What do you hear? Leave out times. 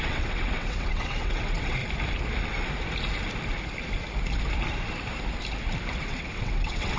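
Small waves lapping and splashing against a kayak's hull as it is paddled across choppy water, with paddle blades dipping in. A low wind rumble on the microphone comes and goes underneath.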